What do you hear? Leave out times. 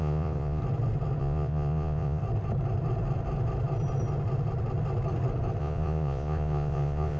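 Onewheel electric skateboard's hub motor and tyre running steadily over pavement, picked up by a camera mounted low on the board: a constant hum with a strong low rumble.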